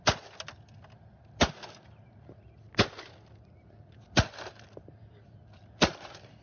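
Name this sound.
bat hitting TV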